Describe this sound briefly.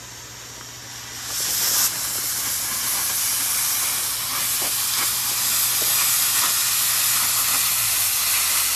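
Gas cutting torch on steel.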